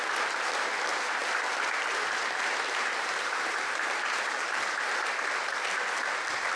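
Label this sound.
audience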